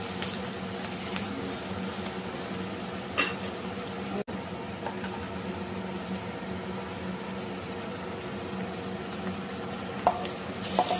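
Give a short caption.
Onions frying in oil in a metal kadhai, sizzling steadily while a spatula stirs them with scattered scrapes and taps on the pan.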